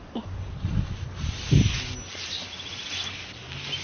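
A paper towel wiping across the flat steel cooktop of a Blackstone gas griddle gives a dry rubbing hiss that starts about a second in and runs on. A dull bump comes near the middle, and a few short bird chirps sound over the rubbing.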